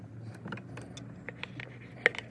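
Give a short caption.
Irregular small metal clicks and taps as a carburetor is worked by hand onto the 90cc engine of a Chinese ATV, a tight fit.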